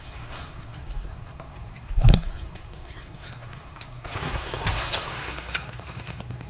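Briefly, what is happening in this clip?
A Pomeranian picking at and chewing slices of chicken-breast sausage on a wooden board.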